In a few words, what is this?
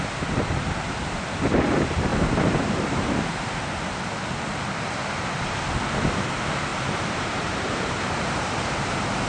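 ocean waves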